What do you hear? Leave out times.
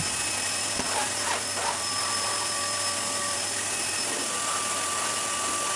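Canister vacuum cleaner running steadily with a motor whine as its floor nozzle is worked over a laminate floor and rugs.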